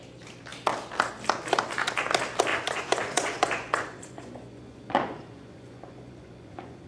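A small audience applauding, its separate claps distinct, for about three seconds, then one more short sharp sound a little later.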